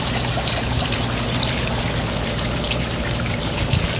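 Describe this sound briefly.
Basalt column fountain running: water bubbling up out of the polished tops of several columns and trickling down their sides into the river-rock bed, a steady splashing trickle.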